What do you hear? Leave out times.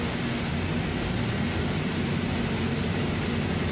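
Inside a 2007 New Flyer D40LFR diesel city bus under way: a steady drone of the engine and road noise fills the passenger cabin, with a constant low hum throughout.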